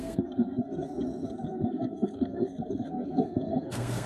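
Scuba regulator exhaust bubbles heard underwater: a muffled, low, irregular crackle and rumble.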